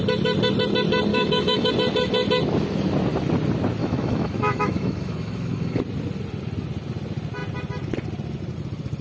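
Motorcycle horn tooted in a rapid string of short beeps for about two and a half seconds, then two shorter bursts of beeps, about four and a half and seven and a half seconds in. Motorcycle engines run steadily underneath.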